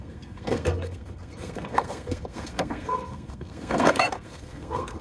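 Handling noises of a padded nylon fishing carryall being lifted by its shoulder strap and slung onto the shoulder: rustling fabric and a few short knocks and clicks of the strap and its fittings, loudest about four seconds in as the strap is pulled tight.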